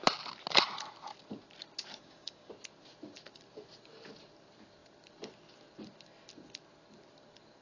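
Two sharp knocks from the camera being handled, then scattered light clicks and taps of lock picks and a tension wrench working a padlock.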